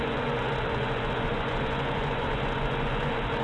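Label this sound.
quadcopter drone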